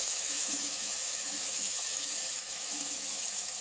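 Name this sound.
frying onions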